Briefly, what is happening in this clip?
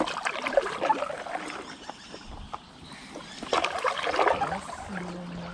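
A stand-up paddle board's paddle stroking through river water.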